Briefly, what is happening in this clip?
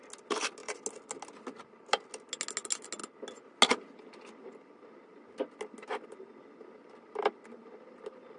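Metal spoon, ladle and fork clinking and scraping against a ceramic baking dish and a frying pan while lasagna layers are spooned and spread, in irregular sharp taps.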